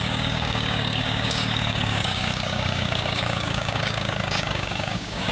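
A tractor engine running steadily, a low even engine sound with a hiss above it.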